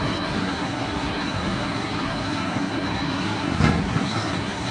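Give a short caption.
Veneer peeling line machinery, the log conveyor and feeding machine, running with a steady hum.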